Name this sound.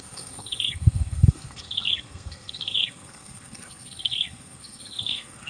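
bird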